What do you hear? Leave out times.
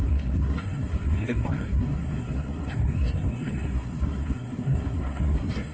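Car driving on an unpaved gravel road, heard from inside the cabin: a steady, uneven low rumble from the tyres on the rough surface, with scattered small clicks and rattles.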